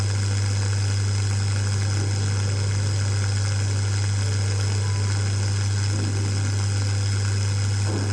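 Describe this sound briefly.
Loud, steady low electrical hum that holds one pitch without change, with a faint murmur of voices beneath it.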